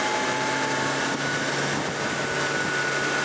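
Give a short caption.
Suzuki GSX650F's inline-four engine running at steady riding revs over wind and road noise.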